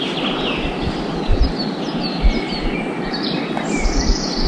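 Bird singing: a string of short, high, falling notes repeated about three times a second, over a steady outdoor hiss with a few low thumps.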